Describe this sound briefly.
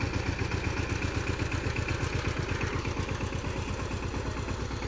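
Two-wheel tractor's single-cylinder diesel engine running steadily.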